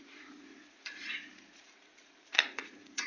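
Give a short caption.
Metal utensil clicking and scraping on a hot flat griddle where parathas are frying.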